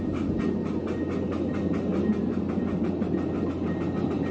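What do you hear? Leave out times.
Ride-on miniature train running along its track.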